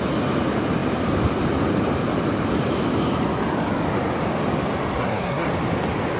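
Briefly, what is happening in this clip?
Steady rushing noise of surf and wind at the shore, with no distinct events.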